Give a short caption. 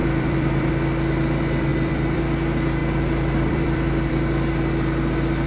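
John Deere LX188 lawn tractor's V-twin engine running at a steady speed and load as the tractor drives along pushing a front plow blade.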